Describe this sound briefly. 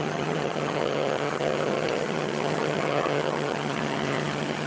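North American T-6 Texans' nine-cylinder Pratt & Whitney R-1340 radial engines and propellers droning in formation flight.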